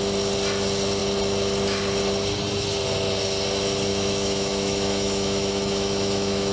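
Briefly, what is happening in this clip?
Steady drone of the truck engine driving the hydraulic pump of a Palfinger PK32080 articulating crane while its boom is folded in and extended, an even pitched hum with a hiss over it and a few faint clicks.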